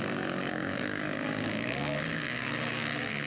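Motocross dirt bike engines revving as the bikes race through mud, the engine pitch rising and falling with the throttle.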